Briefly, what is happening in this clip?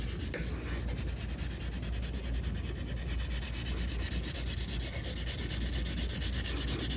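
Wax crayon scribbled quickly back and forth across paper, a faint steady rubbing.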